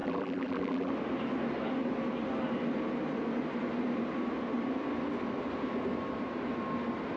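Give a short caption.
Electric commuter train heard from inside the car: steady rumble of wheels on the track and running noise.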